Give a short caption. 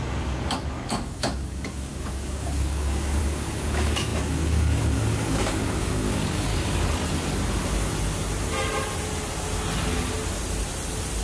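Scattered metal clanks and knocks of hand tools and brake parts as a front brake caliper and disc are taken off a car's wheel hub, over a steady hum.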